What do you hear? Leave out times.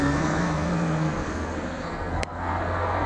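Highway traffic passing close by: the steady engine and tyre noise of cars and a heavy truck going past.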